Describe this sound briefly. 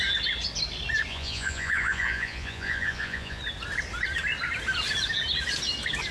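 European bee-eaters calling: many rolling, trilled calls overlap continuously.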